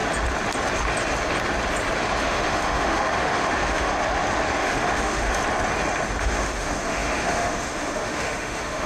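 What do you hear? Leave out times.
Bicycle rolling fast over a wet gravel road: steady tyre rumble and rattle, with irregular low wind buffeting on the handlebar-mounted camera's microphone.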